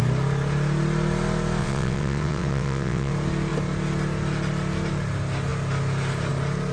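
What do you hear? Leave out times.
Side-by-side UTV engine running as it drives along, its pitch dropping and rising several times as the throttle eases off and comes back on.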